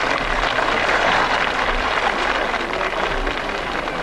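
Steady splashing of swimmers in a pool, with faint voices in the background.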